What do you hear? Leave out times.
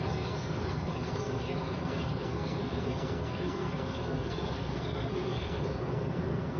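Brewery grain mill running steadily, crushing malt fed from its hopper: a continuous, even mechanical grinding noise.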